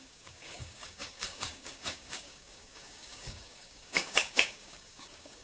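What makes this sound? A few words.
parakeet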